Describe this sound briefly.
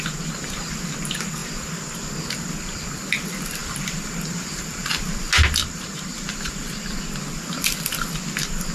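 A person eating with his fingers: faint chewing and small clicks of picking at food. Two sharp knocks stand out.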